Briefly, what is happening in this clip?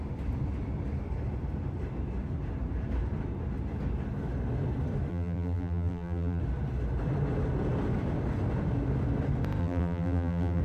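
Blackpool Balloon 700, a 1930s English Electric double-deck tram, running along street track, heard from inside the front cab as a steady low rumble of motors and wheels.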